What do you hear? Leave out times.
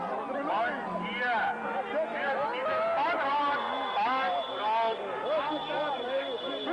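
Stock-car engines running around a dirt track, mixed with the chatter of spectators close by.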